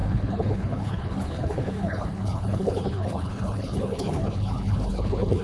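Modena pigeons cooing, a run of repeated low coos from about half a second in until near the end, over a steady low hum.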